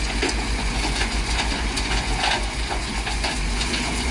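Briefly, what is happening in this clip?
Heavy diesel road-construction machinery running with a steady low engine drone.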